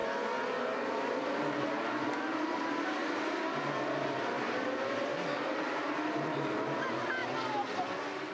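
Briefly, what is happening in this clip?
A pack of 600cc supersport racing motorcycles at full race pace, many engine notes overlapping, each rising in pitch through the gears and dropping back at every shift.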